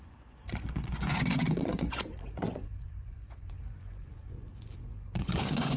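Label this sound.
toy car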